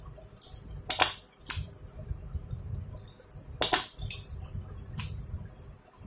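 Small hand stapler pressed through a folded stack of paper, stapling a mini notebook's spine: two sharp clicks, about a second in and near four seconds, with lighter clicks and paper handling between.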